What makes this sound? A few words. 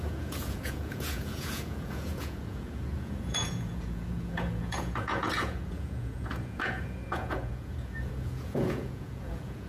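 hand tools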